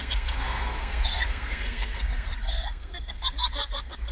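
Wind buffeting a camera microphone in tandem paraglider flight, a steady low rumble, with a girl passenger laughing in short bursts, most strongly about three and a half seconds in.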